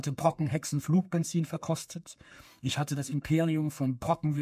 auf dem brocken
Produktion: Deutschlandradio Kultur/Norddeutscher Rundfunk 2009